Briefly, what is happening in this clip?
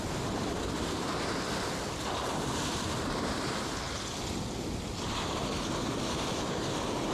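Big ocean waves breaking and washing up a steep beach.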